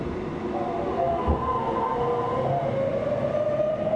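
Meitetsu 3100 series electric train running, heard from motor car Mo 3212: the whine of its VVVF-inverter traction motors rises slowly in pitch as the train gathers speed. Two low thuds sound, one at the start and another about one and a half seconds in.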